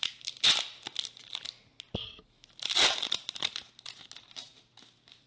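Plastic baseball-card pack wrapper crinkling as it is pulled open and handled, with two louder bursts of crackling, about a second in and about three seconds in, then fading to lighter rustles.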